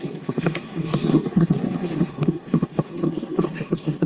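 Small ice-fishing reel being cranked by hand to bring a hooked fish up through the ice hole: a run of irregular clicks and knocks.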